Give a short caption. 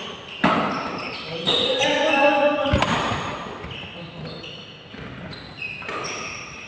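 Badminton doubles rally: racket strings striking the shuttlecock again and again at an irregular pace, mixed with the voices of players and onlookers, in a large indoor hall.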